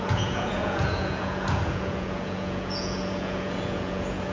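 A volleyball being hit three times in quick succession, about two-thirds of a second apart, over a steady hum and faint voices.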